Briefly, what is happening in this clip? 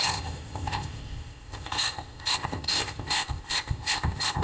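Ratchet with a 7mm Allen key bit clicking as it winds out the lower guide bolt of a rear brake caliper: a few clicks.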